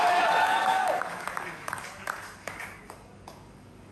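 A man's drawn-out shout of response from the congregation, then a handful of scattered hand claps that thin out and stop a little past halfway, leaving quiet room tone.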